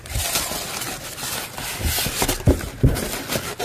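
Styrofoam packing and bubble wrap rustling and scraping as they are handled in a cardboard box, with a few dull knocks, the loudest about three seconds in.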